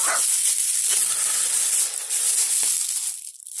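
Plastic bubble wrap crinkling and crackling as hands unwrap a folding knife from it, stopping a little after three seconds in.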